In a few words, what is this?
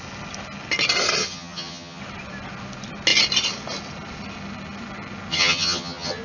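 ladle in wok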